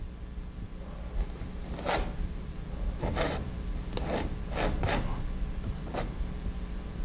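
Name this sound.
palette knife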